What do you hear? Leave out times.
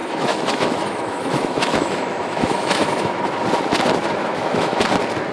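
Fabric rubbing and scraping over a phone's microphone inside a pocket while walking: loud, irregular crackles and scratchy rustling over muffled street noise.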